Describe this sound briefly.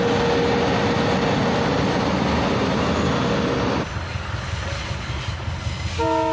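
A Class 7E electric locomotive hauling a train past at speed: a steady rolling rumble of wheels on rail.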